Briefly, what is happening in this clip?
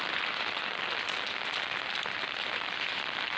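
Steady rain, with dense pattering of drops close by on an open umbrella overhead.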